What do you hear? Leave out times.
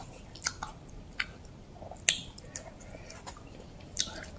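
A person chewing a spicy rice-noodle salad close to the microphone: wet chewing and mouth clicks repeated throughout.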